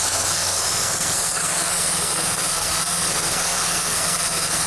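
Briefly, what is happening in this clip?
Small Chinese petrol engine driving a hammer-mill chopper-grinder that is milling dried corn kernels into meal: a steady engine hum under a loud rushing hiss from the grinding. The engine's pitch shifts slightly a few times as the load changes.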